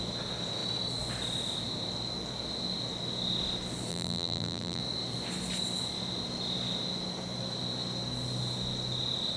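Crickets trilling in a steady, unbroken high-pitched chorus, with a few faint higher buzzes now and then.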